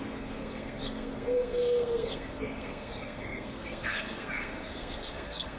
In the small village of Mellery, sound of the bells ringing. This is an uncommon manner to ring the bells, according to liturgy it means nothing.
This small village is the only one in Belgium to have a called "Hell road" and a "Paradise road" !
9 April 2017, ~17:00